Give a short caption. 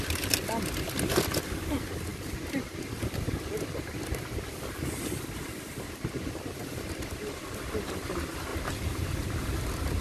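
Steady low rumble of a safari vehicle driving slowly along a dirt forest track, heard from on board, with wind buffeting the microphone.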